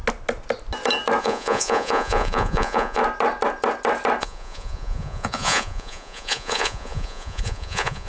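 A steel cleaver chopping pickled chilies and chili bean paste on a wooden cutting board: a quick, steady run of chops for the first half, then slower, scattered chops.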